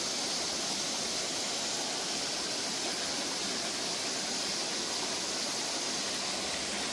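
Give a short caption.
Shallow rocky mountain stream running over stones: a steady rush of water.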